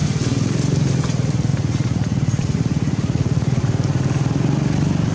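An engine running steadily at a constant speed, a low, even drone.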